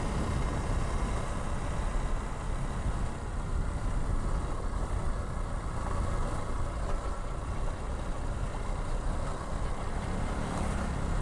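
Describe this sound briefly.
Yamaha XTZ 150 motorcycle's single-cylinder four-stroke engine running steadily under way, with a constant low rumble.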